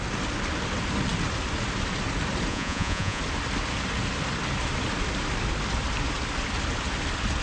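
Steady, even rushing of water that carries on unbroken after a brief dropout at the very start.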